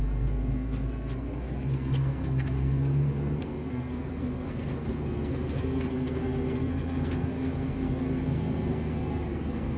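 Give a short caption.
Diesel engines of a New Holland tractor and a New Holland CR9090 combine harvester running steadily at work, heard from inside the tractor's cab: a constant low drone with engine notes that shift a little in pitch.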